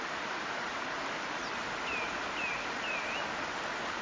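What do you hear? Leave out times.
Waterfall pouring into a pool: a steady rush of falling water.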